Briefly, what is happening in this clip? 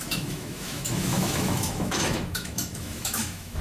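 Click of an elevator car button being pressed.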